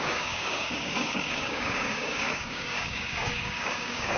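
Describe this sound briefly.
High-pressure washer jet hissing steadily as it sprays mud off the steel dump body and chassis of a truck, the sound shifting a little as the jet moves over different surfaces.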